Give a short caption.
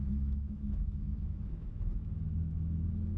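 BMW 328i E36's 2.8-litre straight-six running while the car is under way, heard from inside the cabin, through a stainless exhaust with a six-into-two header.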